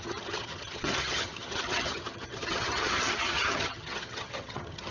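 Plastic shipping mailer being torn open and crinkled while a shoebox is pulled out, with a sharp rip about a second in.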